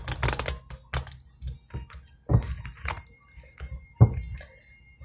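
A tarot deck being shuffled by hand: a short rapid rustle of cards at the start, then a few separate light knocks and slaps as the cards are handled and squared.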